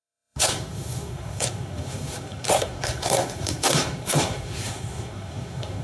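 A kitchen knife cutting into a small watermelon, the rind cracking in a series of short, sharp snaps as the melon splits open. The sound starts about half a second in.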